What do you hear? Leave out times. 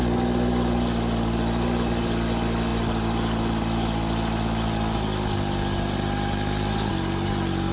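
Peugeot 103 moped's single-cylinder two-stroke engine running while riding.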